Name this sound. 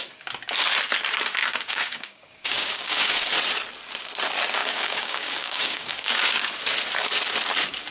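plastic bag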